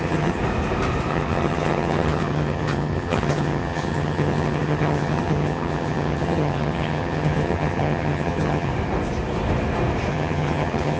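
Stockholm metro train running, heard from inside the carriage: a steady rumble of wheels and running gear, with sharp clicks here and there.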